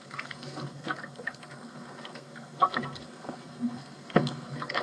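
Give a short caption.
Water splashing and slapping against a small paddled craft as it is paddled through open water, in many irregular sharp splashes.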